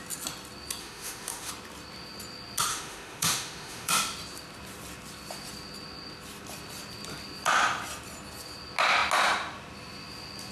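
Cleaver chopping through a raw chicken onto a wooden chopping board: six sharp chops, three close together and then three more after a pause, each with a short metallic ring.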